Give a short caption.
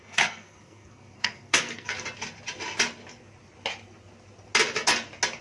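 Raw crab pieces set down on an aluminium steamer tray in a pot: irregular knocks and clatters of shell against metal, several in quick clusters.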